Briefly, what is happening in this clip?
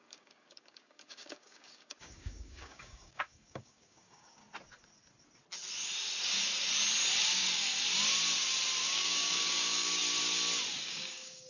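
Light clicks of wood and bar clamps being handled.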